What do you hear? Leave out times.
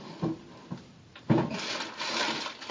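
Rummaging and handling noises while a microfiber cloth is fetched: scattered small knocks and clatters.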